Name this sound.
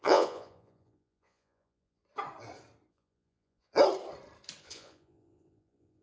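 dog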